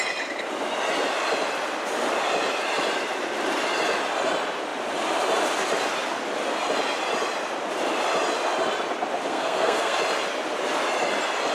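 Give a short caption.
Autorack freight cars rolling past close by: a steady clatter of steel wheels on the rails.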